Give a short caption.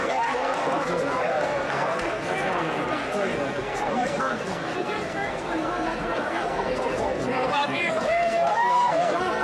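Many overlapping voices of a tournament crowd: steady, indistinct chatter.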